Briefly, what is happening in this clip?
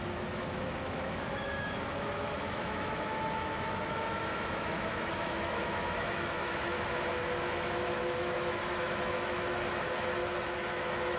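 Class 18E electric locomotives pulling away from a stand.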